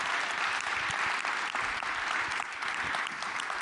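Audience applauding: a steady patter of many hands clapping, with a few sharper, louder single claps standing out.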